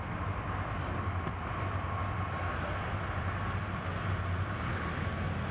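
Jet engines of a Boeing 777-300 airliner running at take-off power as it rolls down the runway: a steady, loud rumble with a thin, steady whine above it.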